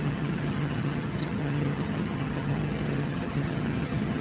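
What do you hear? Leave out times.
Steady street traffic: an even, low rumble of vehicle engines with no single vehicle standing out.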